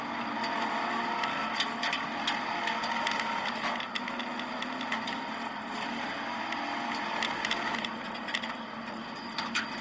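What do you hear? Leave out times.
Offroad rally car's engine running hard on a dirt track, heard from inside the cockpit, its pitch rising and falling with the throttle and gear changes. Constant rattling of the cabin and clattering knocks from bumps and stones over the rough surface.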